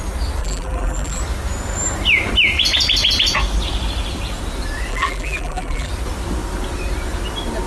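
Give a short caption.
Songbirds chirping and singing in several bursts of quick, high calls, over a steady low rumble.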